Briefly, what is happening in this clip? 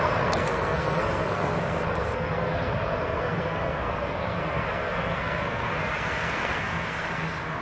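Gulfstream G650ER business jet taxiing, its two Rolls-Royce BR725 turbofans running at low taxi thrust.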